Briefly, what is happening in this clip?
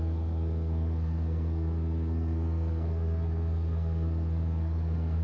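Cessna 172's piston engine and propeller droning steadily, heard from inside the cabin, with a strong low hum that holds the same pitch throughout.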